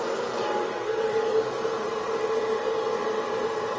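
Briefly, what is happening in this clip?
Hair dryer with a narrow nozzle attachment running steadily, with a constant hum in its airflow noise, blowing wet acrylic paint out across a canvas to form a bloom.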